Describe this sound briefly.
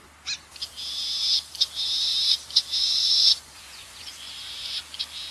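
Recorded snipe calls played as a lure.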